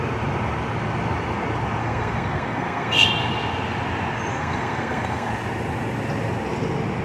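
Steady rumble of city traffic, with a brief high-pitched squeak about three seconds in.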